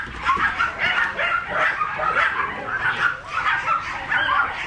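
Young dachshund puppies in a crate whining and yelping together, a continuous chorus of overlapping high-pitched squeals.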